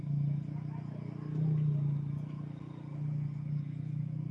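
An engine running with a steady low drone that swells and eases in loudness every second or two.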